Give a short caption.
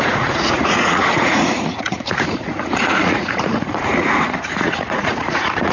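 Ice skate blades scraping and carving across rink ice, with scattered sharp clacks of hockey sticks striking the puck and the ice.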